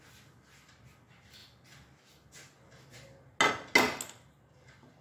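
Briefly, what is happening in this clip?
Metal frying pan set down on a gas stove's steel pan supports.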